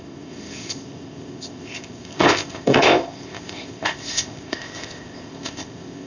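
Short, hard clicks and scrapes of a solid block of melted HDPE plastic being turned over and handled in the hands, loudest about two and a half seconds in, over a faint steady hum.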